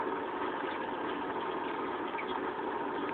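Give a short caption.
Aquarium pump running with a steady hum, with faint scattered ticks.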